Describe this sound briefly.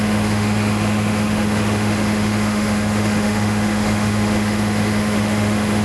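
Helicopter in flight heard from inside the passenger cabin: loud, steady drone of the turbine engine and rotors, with a strong low hum and a faint high whine over it.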